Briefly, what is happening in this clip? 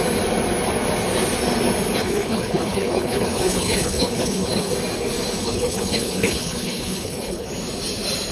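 SEPTA Market–Frankford Line train pulling away. Its motors give a whine that rises in pitch as it picks up speed, over steady wheel-on-rail noise.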